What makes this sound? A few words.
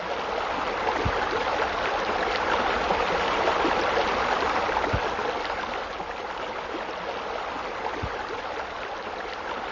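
water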